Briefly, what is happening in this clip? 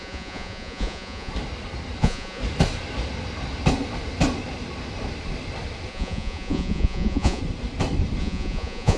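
E217-series commuter cars being towed past, unpowered, their wheels clicking over rail joints, mostly in pairs, over a steady rolling rumble.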